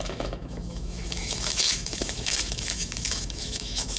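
Packaging wrap rustling and crinkling in irregular bursts as the headphones are handled and unwrapped, loudest about two seconds in.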